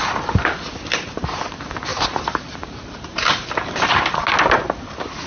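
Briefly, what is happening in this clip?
Paper pages of a picture book rustling and crackling as they are turned and the book is handled, in three bouts of rustling.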